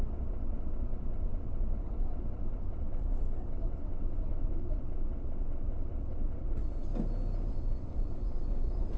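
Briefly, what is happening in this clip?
Irisbus Crealis 18 GNV natural-gas articulated bus: the engine hums steadily at idle.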